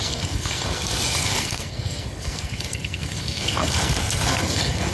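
Muddy water sloshing and splashing as fish thrash in a shallow puddle and hands grope through the mud and weeds, with a few sharper splashes about four seconds in, over a steady low rumble.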